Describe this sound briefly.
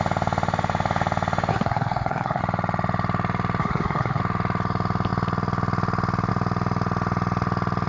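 Lifan petrol-engine water pump running steadily while it pumps water through a hose. Its frost-cracked pump bell is held together by a temporary silicone and fibreglass patch.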